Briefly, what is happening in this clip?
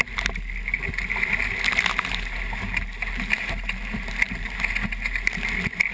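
Wind buffeting the microphone of a deck-mounted camera on a 29erXX skiff sailing fast in strong wind, over steady rushing water and spray along the hull, with frequent irregular knocks and slaps.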